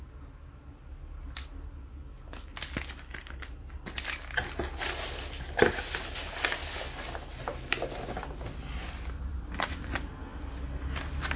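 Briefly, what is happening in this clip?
A cardboard box is cut open and unpacked: plastic bags and foam packing peanuts crinkle and rustle as they are handled, with scattered sharp taps and clicks. A low steady hum runs underneath.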